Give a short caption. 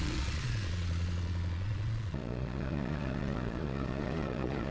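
Motorcycle engine running at low speed on rough off-road ground, its pitch dipping and rising as the throttle opens and closes.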